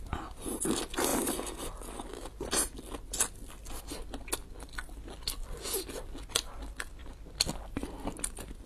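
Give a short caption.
Close-miked eating sounds: a person chewing and biting a soft steamed bun and pieces of stewed pork.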